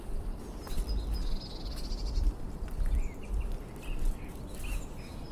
London, UK - Filter bed birds
Morning dog walk through the filter beds capturing the birdsong